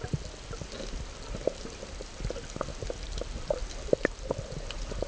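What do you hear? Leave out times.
Muffled underwater sound heard through a submerged camera: water swishing and gurgling.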